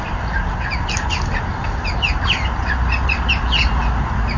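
Birds chirping: many short, high, falling chirps, several a second, over a low steady rumble.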